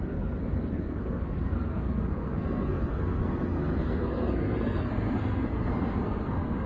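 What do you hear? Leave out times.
Union Pacific freight train's boxcars rolling past, a steady loud rumble of steel wheels on rail.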